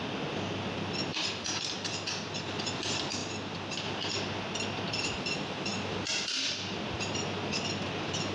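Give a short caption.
Irregular sharp metallic clicks and taps of a screwdriver and small parts being worked on the auxiliary switch wiring inside a vacuum circuit breaker's mechanism cabinet, over steady background noise.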